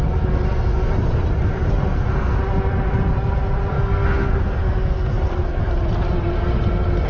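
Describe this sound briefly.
EUY F6 e-bike's electric motor whining steadily under way, over heavy wind rumble on the microphone.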